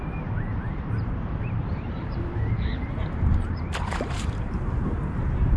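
Birds calling: many short high chirps, with one louder, harsh call about three and a half seconds in, over a steady low rumble.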